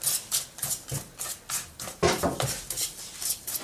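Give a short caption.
A spoon stirring thick banana cake batter in a stainless steel pot, scraping and clinking against the pot's sides in quick, irregular strokes.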